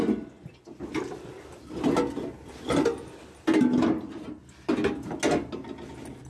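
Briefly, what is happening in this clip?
Stainless steel cooking pots, kettles and lids clanking against one another as they are rummaged through in a pile, with irregular knocks and a few short metallic rings.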